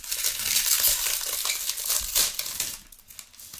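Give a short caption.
Plastic shrink wrap and a foil trading-card pack crinkling and tearing as they are pulled off and opened by hand.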